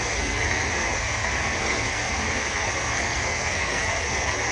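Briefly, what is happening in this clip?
Heavy rain pouring steadily onto a flooded street, a dense, even hiss of rain and running water.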